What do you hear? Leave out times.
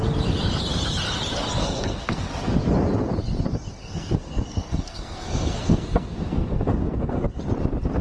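Racing go-kart on an indoor concrete track, heard from the driver's helmet: rumble of the kart with wind buffeting the microphone.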